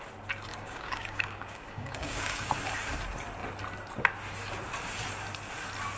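A Samoyed chewing and smacking juicy peach pieces fed by hand, with wet slurping and soft clicks, and one sharp click about four seconds in.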